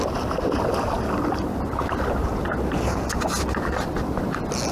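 Water lapping against the hull of a small aluminum boat on the lake, with several light clicks and knocks on the boat about midway through.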